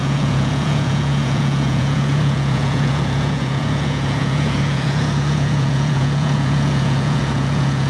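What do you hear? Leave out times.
Diesel tractor engine running steadily at working speed, driving a PTO-powered maize sheller whose drum adds a dense whirring rattle as corn cobs are fed through.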